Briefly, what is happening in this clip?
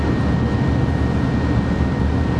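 TGV Atlantique high-speed train running at close to 300 km/h, heard inside the driver's cab: a loud, steady rumble and rush with a thin steady whine above it.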